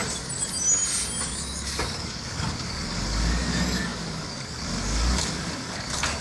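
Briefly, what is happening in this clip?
Diesel garbage truck's engine revving in repeated surges.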